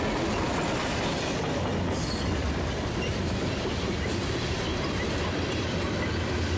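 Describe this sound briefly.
Freight cars of a mixed manifest train rolling past close by: a steady loud rolling noise of steel wheels on the rails, with a few sharper clanks.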